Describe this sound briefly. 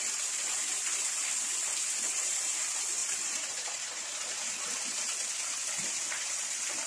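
Small waterfall: a thin stream of water pouring off a rock ledge and splashing into a rock pool, a steady rushing splash.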